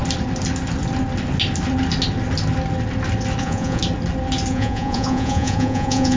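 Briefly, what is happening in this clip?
Water running from a bathtub tap and splashing onto a hand held under it, with scattered sharp drips and splashes over a steady rush.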